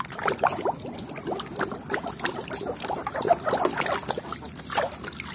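Muddy water sloshing and splashing in a plastic tub as a hand scrubs a plastic toy cow under the surface, with an irregular patter of small splashes and drips.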